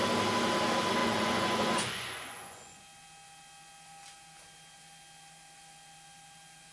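1972 Weiler Matador SV lathe running with its chuck at 2400 rpm, a steady machine noise with a high whine in it. About two seconds in it is switched off with a click and winds down to a faint hum within about a second.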